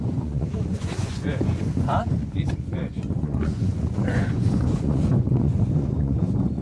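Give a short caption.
Wind buffeting the microphone, a steady low rumble.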